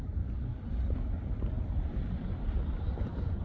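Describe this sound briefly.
Wind rumbling on the microphone outdoors, a steady uneven low buffeting.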